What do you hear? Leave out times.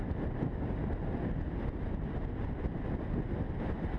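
Wind noise from fast downhill riding buffets the microphone in a steady, loud low rumble.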